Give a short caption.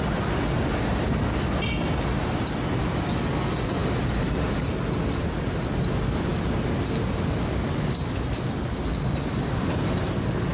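City street ambience: a steady low rumble of traffic, with scattered light clicks on top.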